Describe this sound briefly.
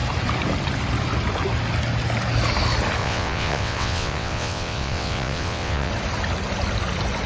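Rain-swollen creek flowing steadily, under a low rumble of wind on the microphone.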